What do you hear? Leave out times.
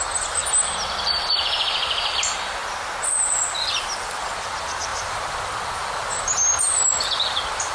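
Small birds chirping and calling over a steady rush of wind, with several louder flurries of quick chirps.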